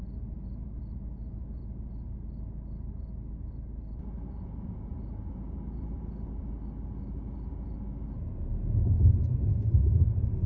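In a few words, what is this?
car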